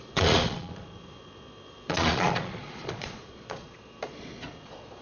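Microwave oven door, heard from inside the oven: it shuts with a loud thunk about half a second in, then is opened again with another loud clunk about two seconds in, followed by a few lighter knocks.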